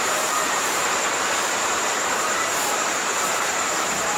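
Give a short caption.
Steady background hiss of room noise, with a faint, high, steady whine over it and no speech.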